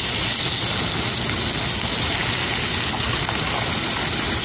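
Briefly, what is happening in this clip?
Rushing stream water.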